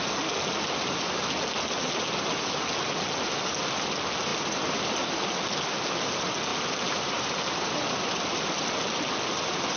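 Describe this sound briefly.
Steady rain, an even hiss of falling water with faint scattered drop ticks and no breaks.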